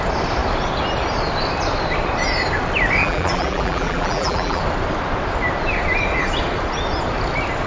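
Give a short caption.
Outdoor nature ambience: many small birds chirping and calling in short, scattered notes over a steady rushing noise.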